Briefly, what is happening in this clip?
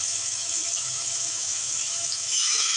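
Onion, tomato and spice masala sizzling in hot oil in a metal pot.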